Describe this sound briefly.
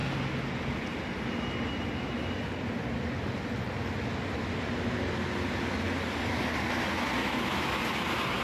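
Street traffic: cars driving past with their engines running, several vehicles passing one after another over a steady road noise.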